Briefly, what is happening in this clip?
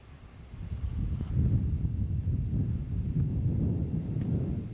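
Wind buffeting a camcorder microphone outdoors.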